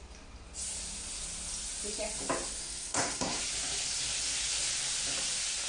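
Garlic hits hot oil in a metal kadhai and bursts into a sizzle about a second in. It keeps frying steadily as it is stirred with a spoon, and the spoon clinks sharply on the pan about three seconds in.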